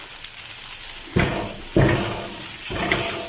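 Diced chicken and vegetables sizzling on low heat in a frying pan. About one and a half seconds in come a few soft knocks and scrapes as diced tomato is tipped in and stirred with a wooden spoon.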